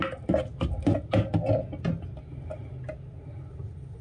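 A plastic rice paddle stirring chopped onions in oil in a rice cooker's pot, knocking and scraping against the pot for about the first two seconds, then quieter with a few light ticks as the stirring stops.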